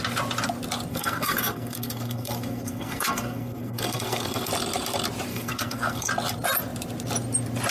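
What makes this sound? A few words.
sewing machine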